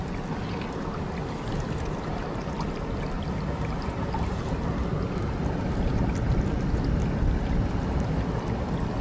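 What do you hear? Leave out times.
Shallow mountain stream water flowing and trickling steadily, with a few faint ticks.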